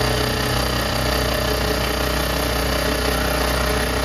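Milling machine running with its face mill taking a slow, shallow pass along the side of a cast brass plane body: a steady hum that holds unchanged.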